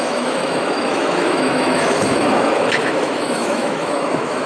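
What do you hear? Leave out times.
Steady background noise of a busy exhibition hall, with a few faint clicks.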